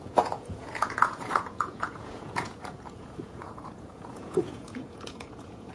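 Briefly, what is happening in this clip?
Small plastic shot cups clicking and tapping as a Cavalier King Charles Spaniel noses and knocks them about on carpet, mixed with the dog chewing treats it finds. The clicks come scattered and light.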